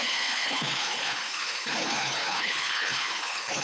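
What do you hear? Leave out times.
Corded electric drill boring holes through the snowblower's sheet-steel frame.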